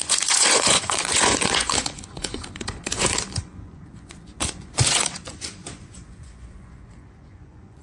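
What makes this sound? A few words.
card pack wrapper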